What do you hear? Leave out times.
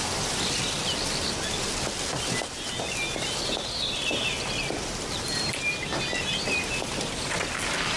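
Birds chirping over a steady outdoor background hiss.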